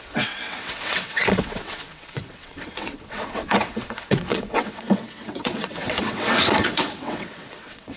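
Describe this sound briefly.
Gear being handled on a pickup's flatbed: a plastic hard case lifted and set down.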